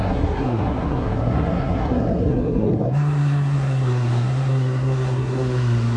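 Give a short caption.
Jet ski engine running at speed over the rush of water spray and wind.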